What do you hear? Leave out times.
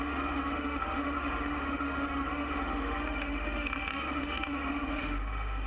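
Harley-Davidson 45 cubic-inch flathead V-twin idling steadily, heard close up from a camera mounted on the motorcycle.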